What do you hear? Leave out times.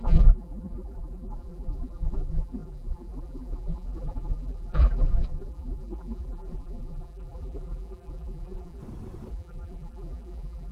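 Steady road and drive noise inside a Toyota Vellfire's cabin in slow city traffic, broken by several short loud thumps.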